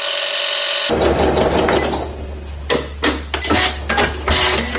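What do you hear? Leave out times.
Janome MC9900 sewing machine stitching a wide zigzag through layered felt.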